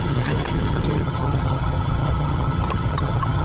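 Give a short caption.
Car driving slowly, heard from inside the cabin: a steady low engine and road rumble with scattered light clicks and rattles.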